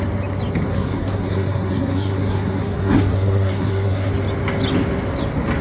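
Garbage truck engine running steadily nearby, a low even hum with a few steady tones above it. Short faint high chirps come and go over it.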